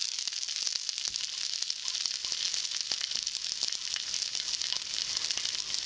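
Burning Fire Patty fire starter sizzling, a steady hiss thick with small crackles and pops, as plain water is put on it without putting it out.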